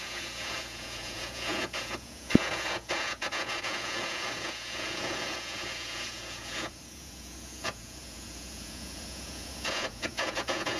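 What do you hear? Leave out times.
Air carbon arc gouging: a copper-coated carbon rod arcing against the steel ejector rail of a Caterpillar 637E scraper while a compressed-air jet blows the molten metal away, gouging out the worn rail. A loud, harsh, crackling hiss that breaks off for a moment several times.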